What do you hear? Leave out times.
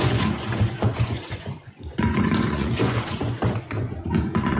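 Small plastic draw balls rattling and clattering against a glass bowl as they are poured in from a plastic bag and stirred by hand.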